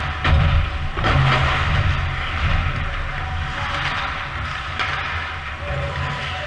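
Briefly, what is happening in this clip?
Ice hockey play: skate blades scraping the ice, with sticks and puck clacking and a few sharp knocks against the boards.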